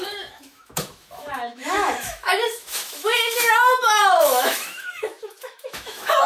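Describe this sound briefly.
Several people's voices, laughing and exclaiming.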